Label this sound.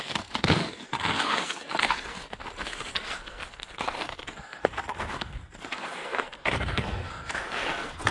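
footsteps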